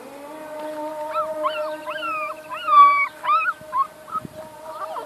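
Young puppy whining and crying: a run of about six short, high-pitched cries that rise and fall in pitch, from about a second in to about three and a half seconds in.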